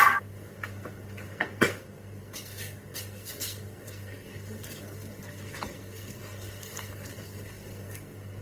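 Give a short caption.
Hot water poured from an electric kettle into a metal cooking pot of pork ribs, a faint steady splashing and trickling over a low steady hum. A few light clicks and knocks.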